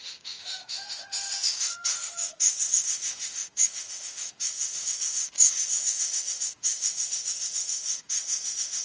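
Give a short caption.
Domestic chickens calling now and then in the distance, a few short clucks and crow-like calls.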